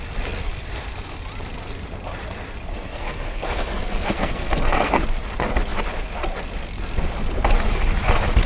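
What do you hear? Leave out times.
Mountain bike riding fast down a dirt forest trail, heard from a camera on the bike.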